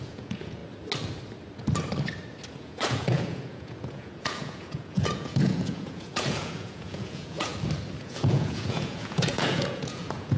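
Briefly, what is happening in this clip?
Badminton rally.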